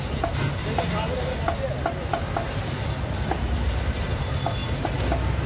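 Busy roadside market ambience: a steady low traffic rumble, with irregular light clicks and faint voices over it.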